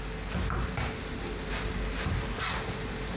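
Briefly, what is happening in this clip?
A spatula scraping and knocking irregularly against a frying pan as fried rice is stirred and tossed, over a steady frying sizzle.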